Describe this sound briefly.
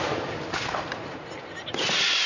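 Aerial fireworks display: a rapid, dense series of shell bursts and bangs.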